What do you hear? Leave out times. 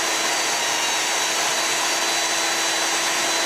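Benchtop belt sander running at a steady speed while a small wooden block is beveled on its belt. A steady motor hum with a high whine, its pitch dipping slightly a few times.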